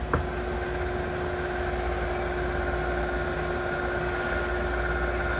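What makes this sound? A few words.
litter box motor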